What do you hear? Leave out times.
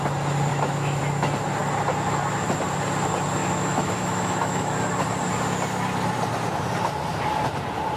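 KiHa 40 diesel railcar running at speed, heard from inside the car: a steady diesel engine drone with the clickety-clack of the wheels over the rail joints.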